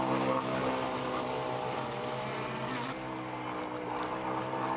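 MDS 28 two-stroke glow engine of a model power boat running at high revs with a steady note that wavers in pitch about halfway through, then settles again.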